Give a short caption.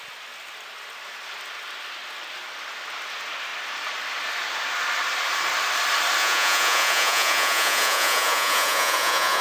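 A train approaching and passing on the line.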